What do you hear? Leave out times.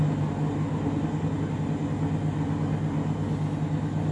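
Candy washing machine running with a steady low hum while water still sits in the drum.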